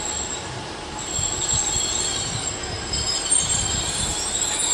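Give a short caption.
Class 150 Sprinter diesel multiple unit pulling into the platform and slowing to a stop, its wheels and brakes giving several high-pitched squealing tones over a low rumble.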